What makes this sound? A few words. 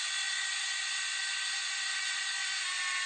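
mixer grinder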